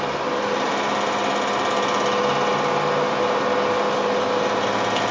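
Steady mechanical hum of a small motor or fan running, unchanging, with several fixed tones.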